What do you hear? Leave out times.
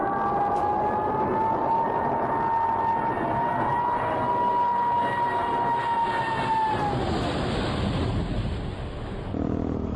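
Jet aircraft engines in several clips.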